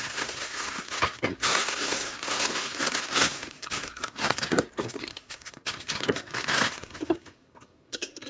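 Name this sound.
plastic packaging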